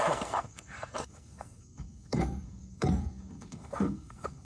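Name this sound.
tire kick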